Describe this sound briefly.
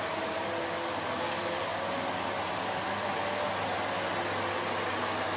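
Steady rushing background noise with a low hum under it, unchanging throughout.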